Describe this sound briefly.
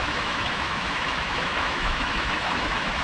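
A stream flowing: a steady, even rush of water.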